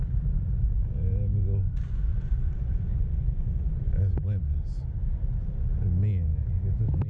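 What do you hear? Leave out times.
Steady low rumble, with snatches of voices and a few light clicks.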